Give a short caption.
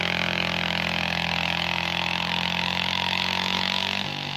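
Modified garden-tractor pulling engine running hard at steady high revs while pulling a weight sled.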